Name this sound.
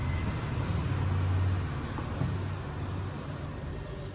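rumble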